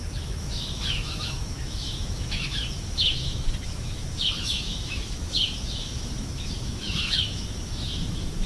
Early morning, Frauhiger Homestead Farm, Wells County, IN. Recorded at an Arts in the Parks Soundscape workshop sponsored by the Indiana Arts Commission and the Indiana Department of Natural Resources.
Indiana, USA